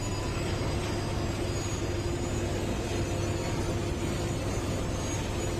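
Railway track-laying machine running steadily: an even machine noise with a constant low hum and a faint steady tone above it.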